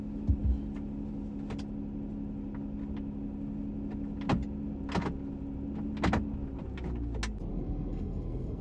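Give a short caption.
A few clicks and key jangles.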